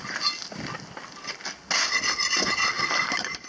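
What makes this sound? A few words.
machine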